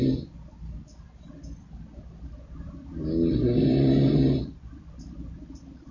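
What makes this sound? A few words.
human voice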